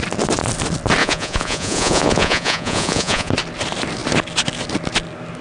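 Close-up handling noise on a BOYA BY-M1 lavalier microphone as a fur windscreen is worked over its capsule: irregular scratching, rubbing and crackling clicks picked up directly by the mic itself.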